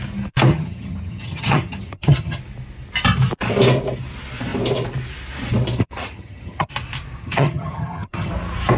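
Cleaver knocking on a wooden cutting board at irregular intervals while celery and then potato are cut, with a steel bowl handled in between.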